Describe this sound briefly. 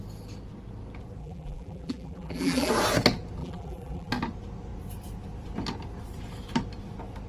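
Fiskars sliding paper trimmer cutting sticker sheets: the blade carriage is drawn along the rail in a handful of short cutting strokes.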